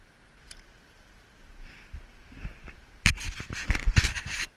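Irregular knocks and rustling close to the microphone: a few scattered taps about two seconds in, then a dense, loud clatter for over a second near the end.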